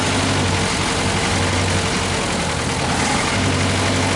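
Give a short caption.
Vehicle engine idling steadily, with a low, even hum.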